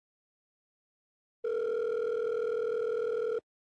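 Telephone ringback tone on the line: a single steady two-second ring of an outgoing call that has not yet been answered, starting about one and a half seconds in after silence and cutting off cleanly.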